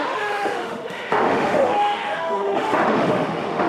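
Wrestling crowd shouting over a ring, with sudden heavy thuds of bodies slamming onto the ring mat, one about a second in and another near the end.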